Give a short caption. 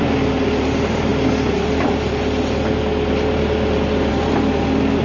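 Crawler excavator's diesel engine and hydraulics running steadily under load while the bucket digs and lifts wet soil.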